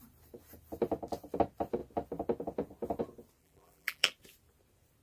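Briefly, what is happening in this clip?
Paintbrush scrubbing wet acrylic paint and water back and forth across a stretched canvas, in three bursts of quick strokes.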